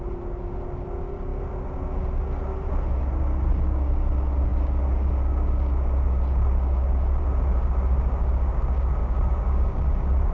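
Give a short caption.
Leyland Olympian double-decker bus with a Gardner 6LXCT six-cylinder turbo-diesel and a Voith DIWA automatic gearbox, under way with a heavy low rumble.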